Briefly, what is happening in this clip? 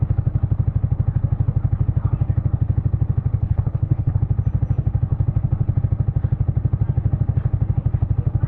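Yamaha XSR155's single-cylinder engine running steadily, heard from a helmet-mounted camera, its exhaust pulses even and unchanging in pitch.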